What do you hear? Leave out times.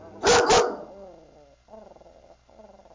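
Yellow Labrador retriever barking at a pumpkin it is wary of.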